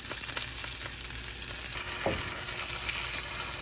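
Ribeye steak sizzling in hot oil in a cast iron skillet. The sizzle gets louder about halfway through, with one brief low knock just after.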